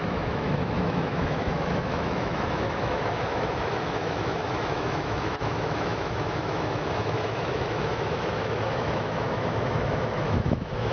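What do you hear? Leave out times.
Ford 5.4L Triton V8 running steadily at idle, with wind on the microphone.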